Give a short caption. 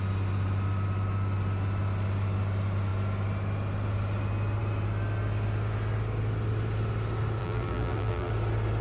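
Diesel engine of heavy earthmoving machinery running steadily.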